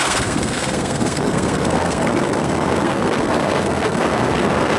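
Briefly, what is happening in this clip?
AS350 Écureuil turbine helicopter running on the ground with its rotor turning: a steady turbine whine over the rotor thrum.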